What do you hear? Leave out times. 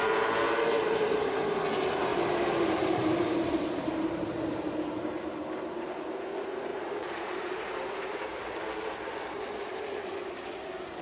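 Late model stock car V8 engine at racing speed, its pitch swelling up and falling back in slow repeated cycles as the car accelerates and lifts around the short oval.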